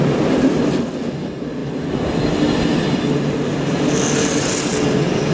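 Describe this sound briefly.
Container wagons of an intermodal freight train rolling past at speed.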